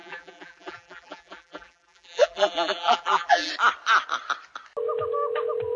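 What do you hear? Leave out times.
Raspy, demonic cackling laughter from the possessed girl, in repeated bursts.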